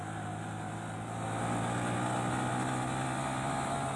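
A Yamaha Vixion's single-cylinder engine running steadily under way, with wind and road noise; the engine gets a little louder about one and a half seconds in.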